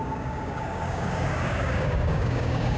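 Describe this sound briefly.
An emergency vehicle siren wailing.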